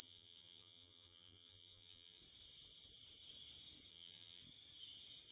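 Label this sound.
cricket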